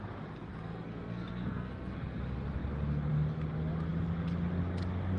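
Steady low engine drone, its pitch shifting up about halfway through, with a few faint clicks near the end.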